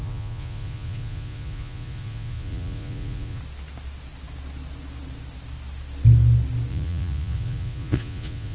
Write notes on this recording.
quiet lands ... where silence is literary audible